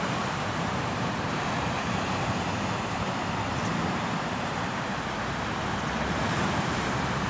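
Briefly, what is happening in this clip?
Surf breaking and washing on a sandy beach, a steady rushing noise that swells and eases, with wind on the microphone.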